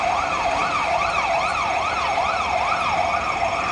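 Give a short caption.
Emergency vehicle siren.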